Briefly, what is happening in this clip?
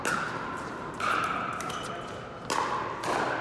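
Pickleball paddles striking a hard plastic pickleball in a rally.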